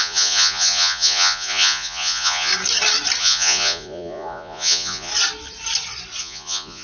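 Wire whisk beating milk-and-cheese white sauce in an aluminium saucepan, its wires scraping and clicking against the pan in quick strokes, several a second. The strokes stop briefly about three and a half seconds in, then carry on more quietly.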